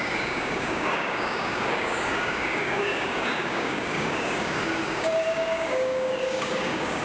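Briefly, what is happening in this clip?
New York City subway R68A train noise, steady and loud, echoing in an underground station.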